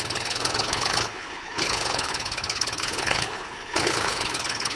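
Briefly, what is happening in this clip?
Powertrac 434 DS tractor's three-cylinder diesel engine labouring under load as it pulls a heavily loaded sand trailer through soft sand.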